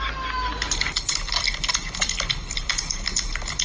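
A kitten's single short mew, falling slightly in pitch. From about a second in come quick, irregular clicks of kittens chewing chunks of raw meat.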